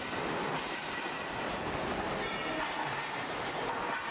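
Machinery of a CRT television and monitor dismantling line running, a steady loud mechanical din.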